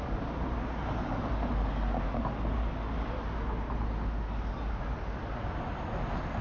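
Road traffic: cars driving past on a street, a steady mix of engine and tyre noise with a low rumble.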